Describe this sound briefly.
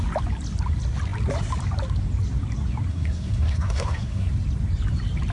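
Shallow stream water splashing and sloshing as people wade and reach into it by hand, with many small, irregular splashes over a steady low rumble.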